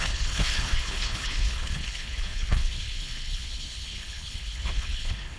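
Steady hiss of surf and fizzing sea foam, with wind rumbling on the microphone and a few soft footsteps squelching through the foam. The hiss thins a little near the end.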